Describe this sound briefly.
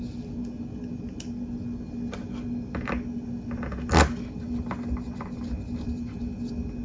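Light scattered clicks and taps of a screwdriver and small laptop parts being handled on a tabletop.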